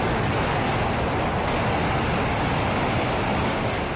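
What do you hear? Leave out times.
A Shinkansen bullet train passing through the station at speed without stopping: a loud, steady rush of air and running noise.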